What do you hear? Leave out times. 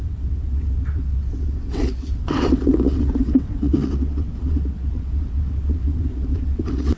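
Hand tools working on metal: a screwdriver and nut driver turning worm-gear hose clamps on a transmission cooler line.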